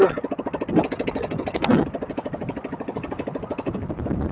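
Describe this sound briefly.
Small fishing boat's engine running steadily with a fast, even chugging.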